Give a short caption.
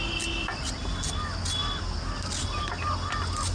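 Short irregular clicks of a small knife cutting small onions against a steel plate.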